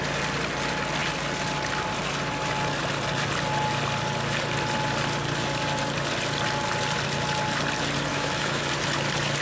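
Water from a basalt column fountain spilling down the stone and splashing into a basalt basin, a steady, even trickling.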